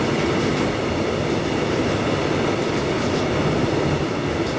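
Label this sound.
freight train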